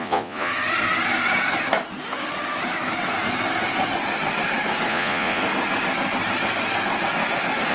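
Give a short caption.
LEGO 9-volt electric train running on plastic track: a steady hiss with a motor whine on top.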